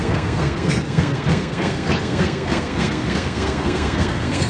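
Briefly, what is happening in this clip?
Coal hopper cars of a freight train rolling past: a loud, steady rumble of steel wheels on the rails, with a clickety-clack of wheels crossing rail joints.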